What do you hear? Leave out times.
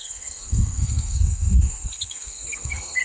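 Steady high chirring of insects throughout.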